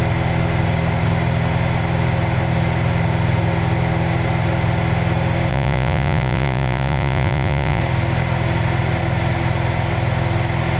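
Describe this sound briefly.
A Cessna 172's piston engine and propeller running steadily in flight, heard from a camera mounted outside the cabin.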